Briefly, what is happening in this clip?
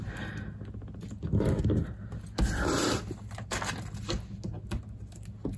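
Foam adhesive dimensionals being torn from their sheet and peeled off their paper backing: a few short tearing and rustling sounds among scattered light clicks and taps.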